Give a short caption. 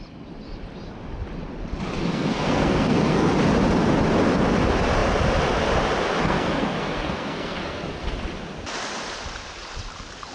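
Small surf on a sandy beach.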